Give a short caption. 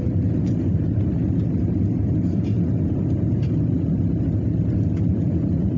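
Steady cabin noise of a jet airliner climbing just after takeoff: engines at climb power and rushing air, heard from inside the cabin as a loud, even, low rumble.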